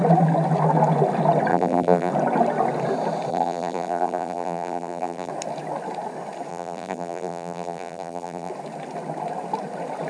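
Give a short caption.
Scuba breathing heard underwater.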